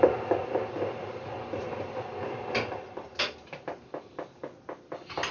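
Kitchen utensil and plate handling while food is served from the stove: light clicks and knocks, turning into a quick run of small taps in the second half, over a faint steady hum.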